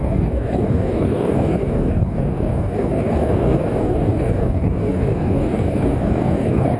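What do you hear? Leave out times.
Steady rushing of air and motor-and-propeller noise picked up by the onboard camera of an RC plane in flight.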